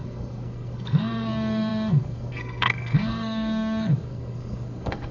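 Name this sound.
buzzer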